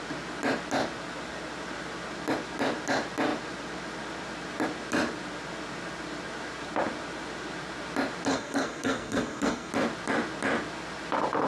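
Small hammer tapping a pin punch to drive the trigger pin out of an Ithaca Model 49 .22 lever-action receiver: sharp metallic taps in short groups of two to four, then a faster run of about ten taps.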